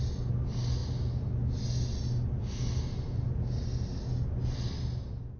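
A woman's quick, frightened breathing, about one breath a second, over a deep steady low rumble. Both cut off abruptly near the end.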